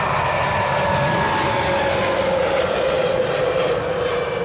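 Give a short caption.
Boeing 747-400 freighter's four turbofan engines running as the jet rolls along the ground.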